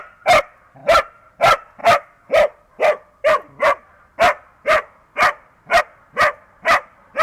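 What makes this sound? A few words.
dog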